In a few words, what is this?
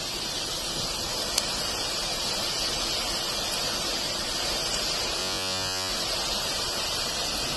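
frying oil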